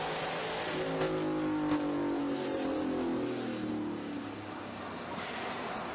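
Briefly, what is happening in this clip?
Chevrolet Silverado's 5.3L V8 with an Edelbrock E-Force supercharger making a pull on a chassis dyno.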